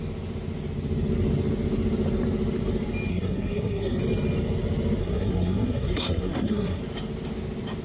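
An engine runs steadily with a low, even hum. About four seconds in comes a short hiss, and a couple of sharp knocks follow a couple of seconds later.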